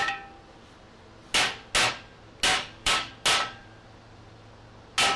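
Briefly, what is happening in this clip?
Claw hammer driving curved wooden felloe segments into a steel handcar wheel tire.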